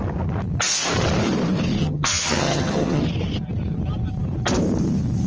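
Mortars firing: about five heavy blasts in quick succession, each trailing off in a long echo.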